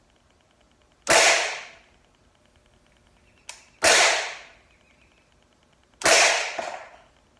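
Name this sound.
air pistol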